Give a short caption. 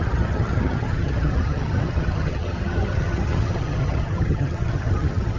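Street traffic noise at a busy junction: a steady low rumble of cars passing.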